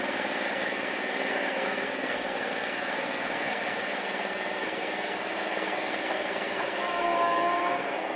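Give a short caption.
WAP-5 electric locomotive hauling a parcel express approaching with a steady running hum and rumble.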